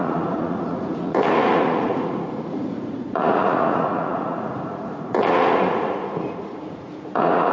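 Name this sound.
percussive hit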